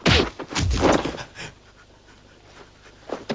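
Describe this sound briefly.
Sounds of a scuffle.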